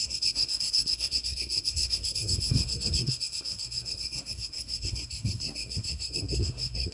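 A steady, rapidly pulsing shrill chorus of summer insects. Underneath it are uneven low rumbles from footsteps on a gravel path and wind on the microphone.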